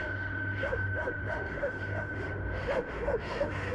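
A person's faint, breathy vocal sounds in quick strings of short rising-and-falling pulses, about a second in and again near the end, over a steady high-pitched tone and a low hum.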